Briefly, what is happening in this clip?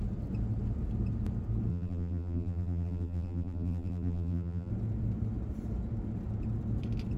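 Steady low rumble of a car's engine and tyres heard from inside the cabin while driving along a road.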